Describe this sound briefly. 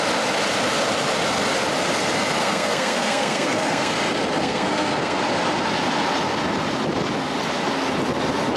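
Diesel engines of heavy-haulage trucks, a Mack Titan pull truck and a Kenworth K200 prime mover, pulling a heavy oversize low-loader past, mixed with tyre and trailer noise.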